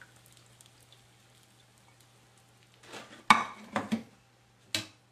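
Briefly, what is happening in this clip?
Lumpia (Filipino spring rolls) going into hot oil in a steel pot.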